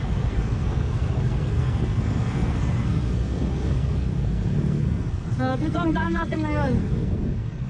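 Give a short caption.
Steady low rumble of wind on the microphone mixed with street traffic, heard while riding a bicycle through city streets.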